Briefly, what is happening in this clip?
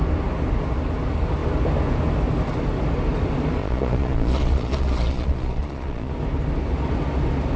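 Steady low rumble of a 1-ton refrigerated box truck cruising at highway speed: engine and tyre noise as heard from the cab.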